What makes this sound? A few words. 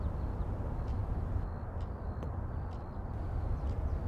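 ticking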